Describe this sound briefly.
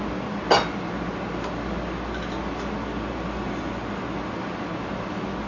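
Steady low background hum of a workshop.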